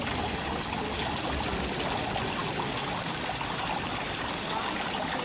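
Water running along a stone irrigation channel and trickling into the flooded basins around the courtyard's orange trees, a steady, even rushing.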